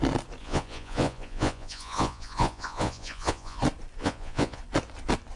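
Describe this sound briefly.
Crushed ice being bitten and chewed right at a clip-on microphone.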